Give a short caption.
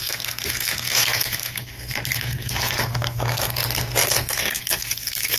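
A stack of paper journaling tags being handled and leafed through, with soft, irregular rustling and crinkling of paper and plastic packaging.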